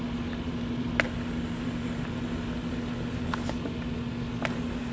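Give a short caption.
A steady low hum over a background hiss, with five or six short, sharp clicks at uneven intervals.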